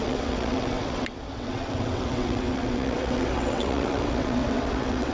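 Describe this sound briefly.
A steady mechanical hum with a low droning tone, broken by two sharp clicks.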